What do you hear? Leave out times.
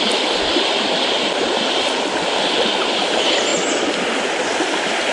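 Shallow creek water running steadily over its bed, a constant even rush of flowing water.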